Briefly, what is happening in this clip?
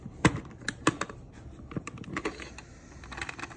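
Electric lunch box being opened: a run of sharp plastic clicks and knocks from its lid and handle.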